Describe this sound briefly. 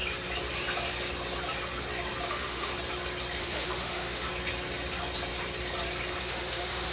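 Tap water running steadily into a stainless steel sink.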